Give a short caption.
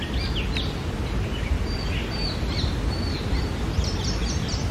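Male Oriental magpie-robin singing: phrases of quick, varied high whistled notes, repeated again and again with short pauses between them. Under it runs a steady low background rumble.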